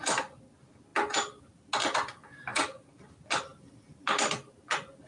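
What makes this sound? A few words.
bike parts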